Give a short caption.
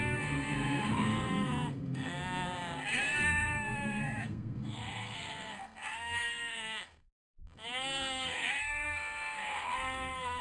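A flock of sheep bleating over and over, the calls overlapping in quick succession.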